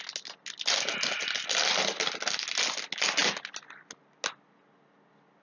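Foil Yu-Gi-Oh booster pack wrapper crinkling as it is torn open and the cards slid out, for about four seconds, followed by two light ticks.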